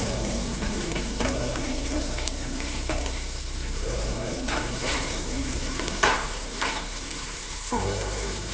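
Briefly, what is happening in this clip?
Chopped onions sizzling as they fry in hot oil with mustard seeds in a nonstick pan, stirred now and then with a wooden spatula.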